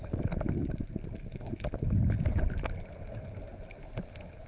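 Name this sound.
scuba diver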